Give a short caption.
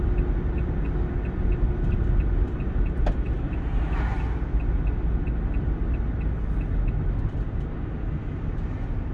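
Car driving on the road.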